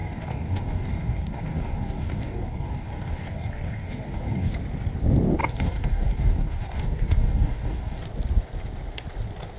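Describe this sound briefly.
Bicycle rolling along a path, its tyres giving a steady low rumble with scattered small clicks and ticks.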